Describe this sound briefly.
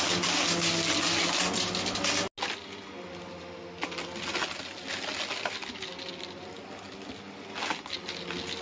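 Hoover Breeze Evo upright vacuum cleaner running over a shag rug, its motor humming steadily while confetti and sequins rattle and click up through the machine.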